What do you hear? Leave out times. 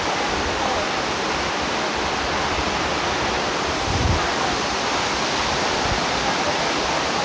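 Steady rush of Jeongbang Waterfall's water pouring down, an even roar with no break. A few brief low thumps stand out.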